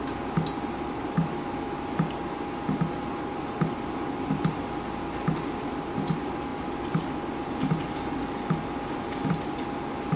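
Water dripping at a steady pace, a little faster than one drop a second, each drop a short low plop with a faint tick above it. A steady faint tone hums underneath.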